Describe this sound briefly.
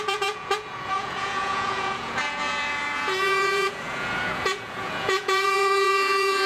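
Truck air horns sounding in long, steady held blasts, several pitches together.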